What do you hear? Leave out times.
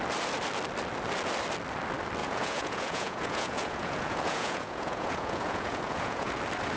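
Large RC sport jet's model turbine engine running.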